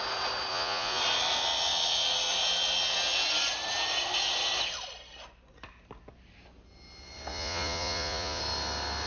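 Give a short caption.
Handheld circular saw running and cutting through clamped pine panels.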